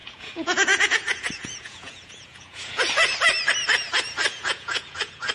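Boys laughing and giggling in quick rhythmic bursts: a short fit about a second in, then a longer run of laughter from about three seconds in.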